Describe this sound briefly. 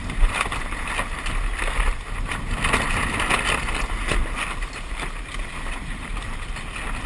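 Water splashing and lapping against the hull of a Walker Bay 10 sailing dinghy under way, with wind gusting across the microphone and a few knocks.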